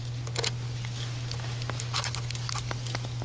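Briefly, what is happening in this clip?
Yorkie puppy playing with a spring-mounted pom-pom cat toy on a wooden floor: scattered light clicks and taps of claws, the spring and the toy.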